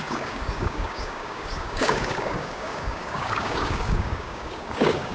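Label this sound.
kayak paddle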